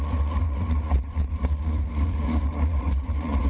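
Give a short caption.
Steady low rumble of wind and road vibration on a bicycle-mounted GoPro in its sealed waterproof case, riding on a wet road.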